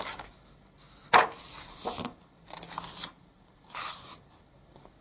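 Paper page of a picture book being turned, then a few short rustles and scrapes of hands smoothing the pages flat.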